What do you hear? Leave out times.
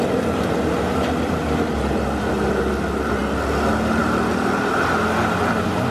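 Suzuki Vitara 4x4's engine running steadily under load while its tyres spin in loose dirt and sand, as it climbs a steep bank on the winch line.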